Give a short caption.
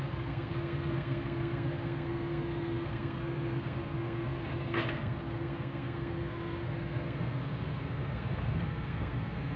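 Case backhoe loader's diesel engine running steadily.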